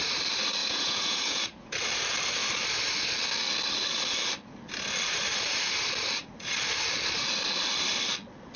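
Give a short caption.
A turning tool cutting into a spinning block of hard wood on a wood lathe: a loud, steady rasping hiss of the cut.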